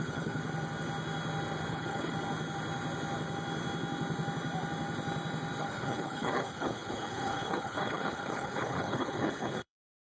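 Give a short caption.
Steady cabin noise of a CH-47 Chinook helicopter in flight.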